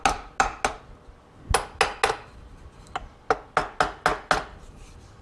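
A mallet tapping a Suzuki TC125's aluminium crankcase, in three quick runs of sharp taps (six, three, then six, about four a second), to help separate the case halves while a case-splitter puller holds them under tension.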